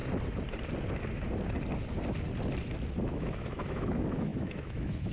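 Wind buffeting the microphone of a mountain bike riding fast down a dirt trail, over the rumble of the tyres and light rattles from the bike on the rough ground.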